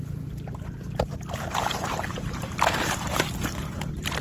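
A mesh fish keep net hauled up out of the water, water sloshing and pouring off the netting in several surges that begin about a second in.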